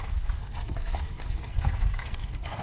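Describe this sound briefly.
Shallow muddy water sloshing and splashing irregularly as a bamboo-framed scoop net is worked through it and hands dig in the mud for fish.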